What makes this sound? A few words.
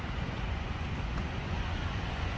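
traffic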